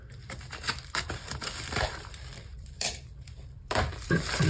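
A box being slit open with a balisong knife and unpacked: a few scattered sharp clicks and scrapes, with louder crinkling and rustling of packaging near the end.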